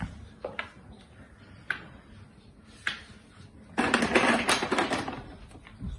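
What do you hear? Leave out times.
Wooden Jenga blocks clicking and tapping on a hard stone floor as they are picked up and stood on end one at a time, in irregular single knocks.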